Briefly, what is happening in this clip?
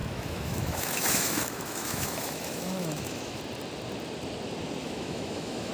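Surf washing on a beach as a steady wash of noise.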